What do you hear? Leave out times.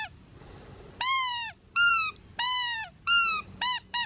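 Rubber squeaky dog toy squeezed over and over.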